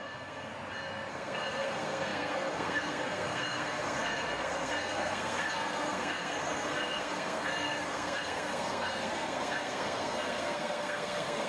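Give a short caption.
New Jersey Transit push-pull commuter train of multilevel coaches rolling in past the platform.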